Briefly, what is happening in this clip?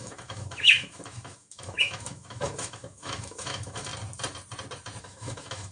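Wooden spatula scraping and knocking on the ridged plate of an electric grill in short, irregular strokes, working loose egg that has stuck to the plate.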